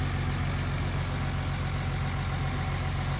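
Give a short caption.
Cat C7 inline-six diesel engine of a Rotochopper MP2 horizontal grinder idling steadily at about 900 rpm.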